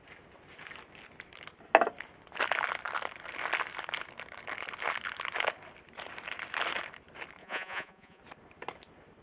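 Plastic crinkling and rustling as it is handled, in long stretches through the middle, with a sharp click about one and a half seconds in and a few small clicks near the end.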